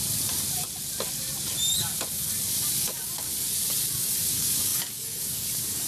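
Stir-fried noodles with bean sprouts and greens sizzling on a wide, flat metal pan as a metal spatula scrapes and turns them. The spatula clicks against the pan several times over a steady hiss.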